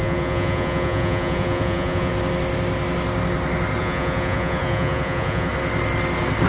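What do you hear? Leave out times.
Engine of a truck-mounted tree-removal crane running steadily.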